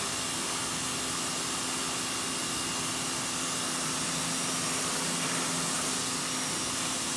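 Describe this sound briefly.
A few clicks.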